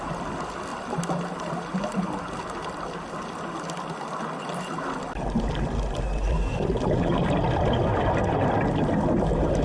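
Underwater water noise picked up by a diving camera, with the gurgle of a scuba diver's exhaled bubbles. About five and a half seconds in, a louder, deeper rumble sets in and holds.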